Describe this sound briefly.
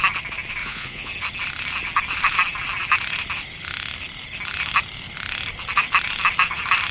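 Chorus of Microhyla pulchra narrow-mouthed frogs calling, many overlapping trains of rapid pulses. A steady high-pitched hiss runs beneath them.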